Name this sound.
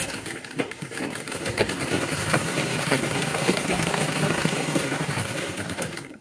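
sewing machine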